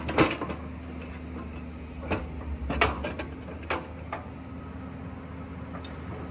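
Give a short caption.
Heavy construction machinery's diesel engine running steadily.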